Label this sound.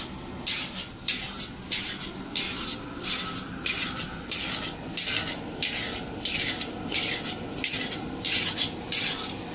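ladle stirring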